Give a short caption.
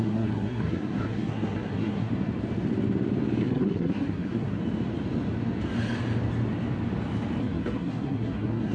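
Freight train cars rolling past.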